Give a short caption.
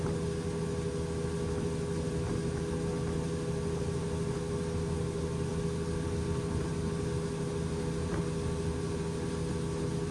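Speedboat engine running hard under way.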